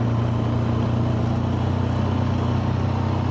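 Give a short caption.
ATV engine ticking over with an even putter.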